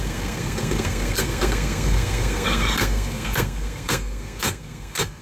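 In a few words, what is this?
hammer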